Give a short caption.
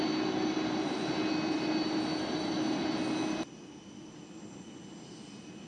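Jet aircraft noise in two parts.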